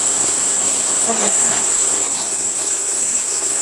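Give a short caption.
Steady, shrill chorus of tropical forest insects, one high unbroken drone.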